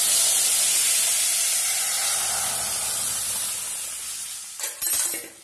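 Boiled moong dal poured into hot mustard-oil tempering of cumin and dried red chillies in a kadai: a sudden loud sizzle that fades over about four seconds as steam rises, then a few knocks of the pot against the pan near the end.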